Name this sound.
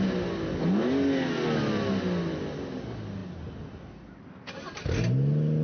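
car exhaust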